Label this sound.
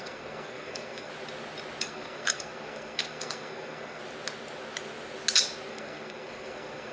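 steel parts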